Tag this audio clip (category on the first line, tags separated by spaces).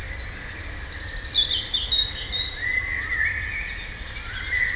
Soundscapes > Nature
field-recording soundscape phenological-recording nature alice-holt-forest meadow natural-soundscape raspberry-pi